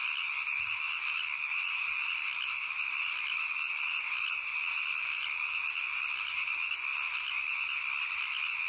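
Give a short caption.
A dense, steady chorus of calling frogs: a constant high-pitched, rapidly pulsing din that never breaks, as in a night-time ambience.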